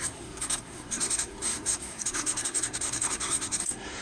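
Paper blending stump rubbing graphite into sketchbook paper in quick short strokes, a soft scratchy rubbing, with a single sharp click near the end.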